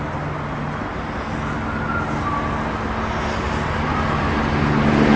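Motor vehicle engine running with a steady hum, growing louder toward the end as it comes closer.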